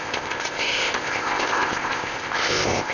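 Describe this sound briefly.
Small clicks and knocks of eating and handling tableware, over a steady hiss of rain on the tent.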